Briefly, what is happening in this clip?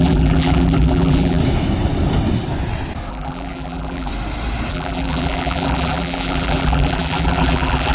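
Heavy Tata diesel trucks running under load as they crawl through deep mud, a steady low engine hum over the rough noise of tyres churning through the mud.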